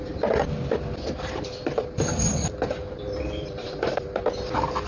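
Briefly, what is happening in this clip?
Small plastic cosmetic bottles, tubes and lipsticks being picked up, set down and knocking against each other and a plastic drawer: a run of light clicks and clacks at an irregular pace. A faint steady hum sits underneath.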